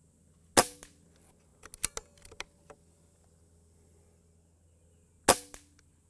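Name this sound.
air pistol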